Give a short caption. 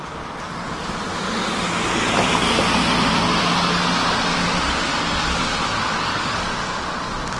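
Road traffic passing on a city street.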